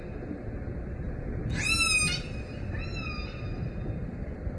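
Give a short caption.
Killer whale calls recorded underwater.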